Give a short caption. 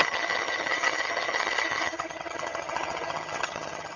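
1973 Chrysler 70 hp three-cylinder two-stroke outboard on a cold start.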